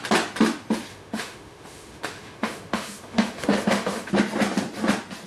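A quick, irregular run of knocks and scuffs, several a second, with a pause of about a second midway.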